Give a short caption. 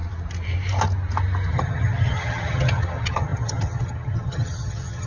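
Metal tools and parts clinking in a car's engine bay as a starter motor is worked loose.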